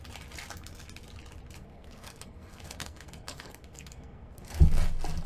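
Pokémon trading cards being handled and flipped through by hand, a run of soft clicks and flicks of card stock. A sudden low thump about four and a half seconds in is the loudest sound.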